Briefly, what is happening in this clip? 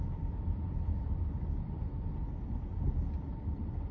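Car driving, heard from inside the cabin: a steady low rumble of road and engine noise that swells a little now and then.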